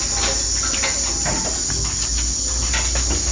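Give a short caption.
Steady high-pitched insect drone, with scattered light knocks and rustles from the rice sacks and the truck bed as a man climbs onto the load.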